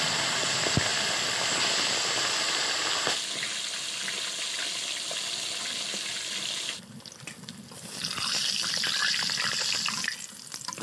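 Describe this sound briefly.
Fish pieces frying in hot oil in a metal kadai: first scattered clinks and scrapes of a slotted spoon against the pan.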